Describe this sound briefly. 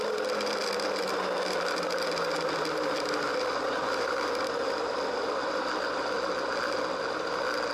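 Snowmobile engine running steadily under way, heard from the sled itself along with its track noise.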